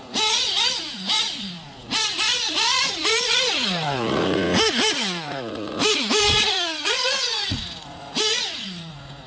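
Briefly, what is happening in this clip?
Novarossi .25 nitro engine in a TLR 8X-T 1/8-scale truggy, revving up and down over and over as the truck is driven, its pitch climbing and dropping with each burst of throttle. The engine is being broken in and is livening up.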